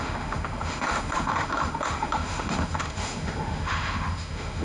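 Screwdriver driving screws into a sandwich maker's heating-plate assembly: light, irregular clicks and scrapes of the tool on the screw heads, most of them in the first three seconds.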